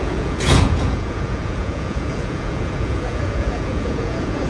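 Sliding doors of an R211A subway car closing with a single sharp thud about half a second in, over the car's steady rumble and hum.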